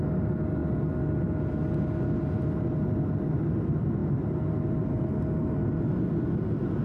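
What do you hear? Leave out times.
Steady, loud cabin noise of an Airbus A220 climbing out after takeoff: its Pratt & Whitney PW1500G geared turbofan engines running at climb power, heard inside the cabin. Faint steady whining tones come and go over the drone.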